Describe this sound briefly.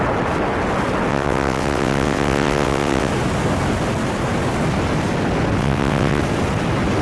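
Steady rushing wind and tyre noise of a moving car, with a low rumble and no distinct events.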